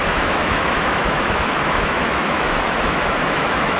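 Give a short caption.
Steady rushing of river water, an even hiss with no breaks.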